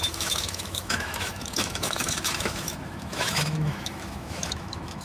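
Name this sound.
metal clamps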